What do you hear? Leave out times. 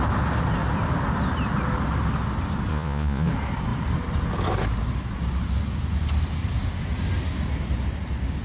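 A vehicle passing by.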